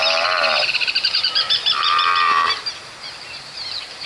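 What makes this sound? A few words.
cattle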